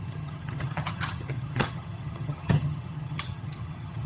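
Scattered light clicks and taps as a handheld radio transmitter and a small quadcopter are handled on a workbench, with one louder knock about two-thirds of the way through and a steady low hum underneath.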